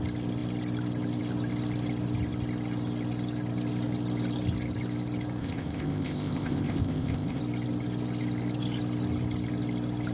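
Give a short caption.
An aquarium pump runs with a steady electric hum, and water trickles and splashes into the fish tub.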